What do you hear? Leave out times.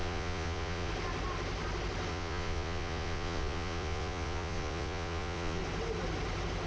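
Heavy vehicle engine idling steadily at a constant pitch.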